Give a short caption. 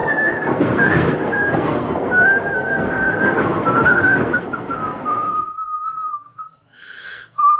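A slow whistled tune.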